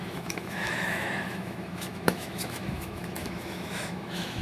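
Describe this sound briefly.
DVD box sets being handled and moved about.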